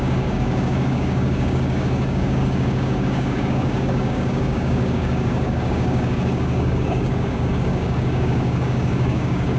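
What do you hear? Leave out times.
Big truck's diesel engine running steadily, heard from inside the cab as a continuous low drone with road noise over it.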